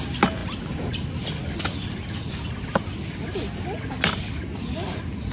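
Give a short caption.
A knife chopping mushrooms on a wooden cutting board.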